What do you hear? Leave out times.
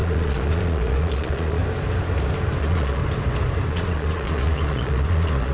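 Amtrak Downeaster passenger train heard from inside an Amfleet I coach, rolling slowly out over the station tracks. A steady low rumble runs throughout.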